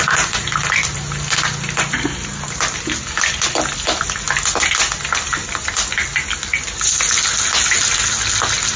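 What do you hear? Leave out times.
Marinated chicken pieces deep-frying in hot oil as they are slipped into the pot: dense crackling and popping.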